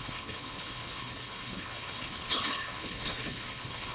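Bacon sizzling as it fries in a pan, a steady hiss. Two quick pairs of sharp clicks come a little past the middle.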